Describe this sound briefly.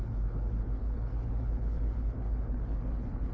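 Steady low road and engine rumble heard from inside a moving car in city traffic.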